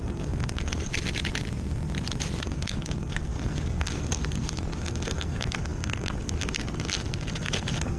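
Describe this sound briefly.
Fishing tackle being handled while a lure is rigged: scattered sharp little clicks and crackles at an irregular pace over a steady low rumble.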